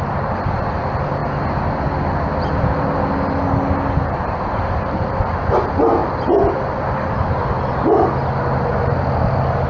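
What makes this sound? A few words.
dog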